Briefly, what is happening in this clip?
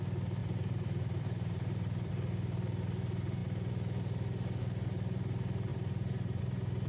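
Auto-rickshaw engine running steadily as the vehicle drives along the road.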